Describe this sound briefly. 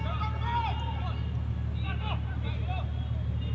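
Scattered voices calling out across a football pitch during play, over a steady low hum.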